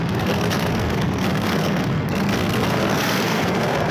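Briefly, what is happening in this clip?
Fireworks finale: a dense, unbroken barrage of bangs and crackling.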